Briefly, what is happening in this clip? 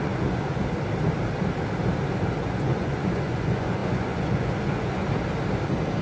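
Torrential rain pouring on flooded streets, mixed with traffic driving through the floodwater: a steady hiss and rumble.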